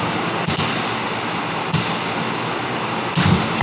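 A few faint, scattered clicks from a computer keyboard and mouse as code is edited: a quick pair near the start, one about two seconds in, and a few more near the end, with near silence between.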